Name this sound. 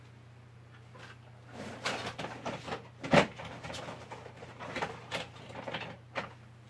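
handling noise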